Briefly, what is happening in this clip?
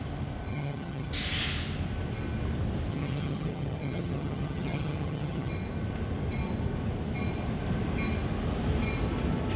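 Diesel locomotive-hauled train running past.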